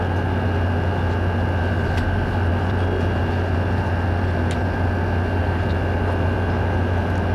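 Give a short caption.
Steady background hum with hiss and a faint high whine. It does not change, like a motor or appliance running in the room.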